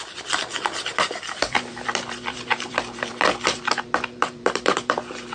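A utensil scraping and clicking irregularly against a cup as a shampoo-and-salt slime mixture is stirred.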